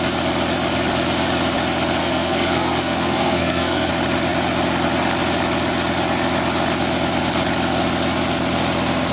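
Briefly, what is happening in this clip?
Small piston-engined helicopter idling on the ground during start-up: a steady engine drone.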